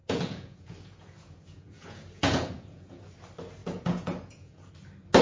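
Partly filled plastic water bottle being flipped and knocking down onto a wooden tabletop: a thud about a third of half a second in, another about two seconds later, and a louder knock near the end.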